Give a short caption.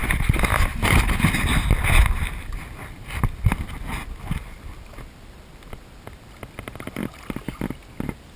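Water splashing and sloshing as a caught bass is lowered into the water by hand and released.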